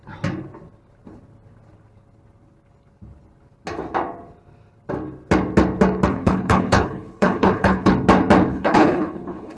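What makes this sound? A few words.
metal knocking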